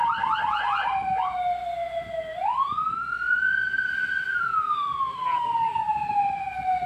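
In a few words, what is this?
siren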